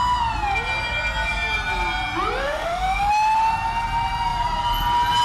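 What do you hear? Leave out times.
Several fire truck sirens wailing at once as the trucks drive past, each rising, holding and falling in pitch out of step with the others, over a low engine rumble.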